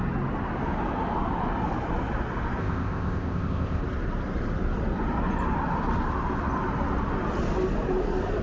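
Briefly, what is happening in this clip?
Street traffic: steady road noise of cars driving past.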